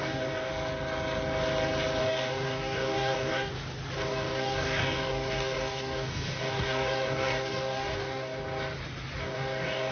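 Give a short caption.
Diesel freight locomotive's multi-chime air horn sounding a string of long blasts with short breaks between them, over the steady rumble of the locomotives' diesel engines working a heavily loaded train up a grade.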